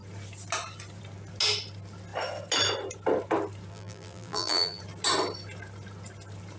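A metal spoon clinking and knocking against a stainless-steel stock pot and a bowl: a string of sharp, ringing clinks spread over several seconds, over a steady low hum.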